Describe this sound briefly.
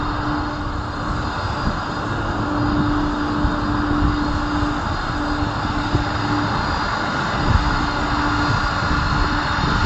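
Boeing 747 Dreamlifter's four turbofan engines running at low taxi thrust as the aircraft turns on the runway: a steady rushing hum with a low drone and a thin high whine, slowly growing louder.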